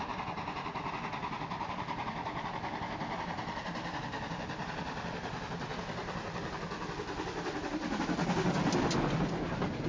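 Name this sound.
steam train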